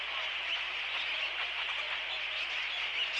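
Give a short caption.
A large flock of shorebirds calls continuously, a dense chatter of many overlapping short calls.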